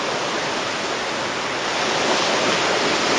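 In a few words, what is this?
ocean waves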